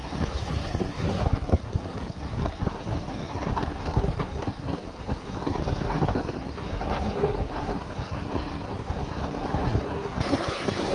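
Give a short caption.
Gale-force wind of about 34 knots buffeting the microphone aboard a sailing catamaran, over the rush of water along the hulls and wake as she runs through steep seas.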